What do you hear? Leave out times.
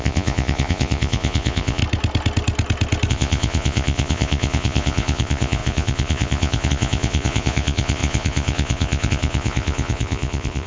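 Royal Enfield Bullet 500's single-cylinder engine running at a steady, unchanging speed, with a fast, even exhaust pulse.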